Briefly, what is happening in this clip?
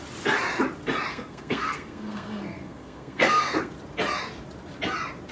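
A person coughing in short, hoarse bursts.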